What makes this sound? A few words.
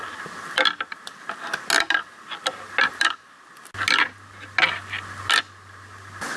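deer antlers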